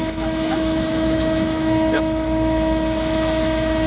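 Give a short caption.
Canadian Pacific diesel locomotive's broken air horn.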